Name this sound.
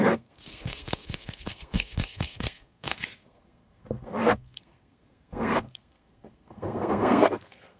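microphone rubbing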